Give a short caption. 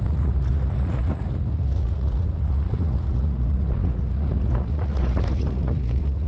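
Off-road vehicle engine running as it drives along a dirt trail, its pitch rising and falling with the throttle, with wind rumbling on the microphone.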